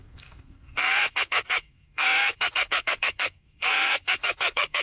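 Duck call blown in three loud runs, each a long drawn quack followed by four or five short quick quacks, the first starting about a second in.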